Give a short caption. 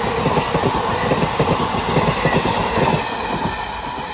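A WDG4 diesel locomotive, with its EMD two-stroke engine, passes at speed hauling an express.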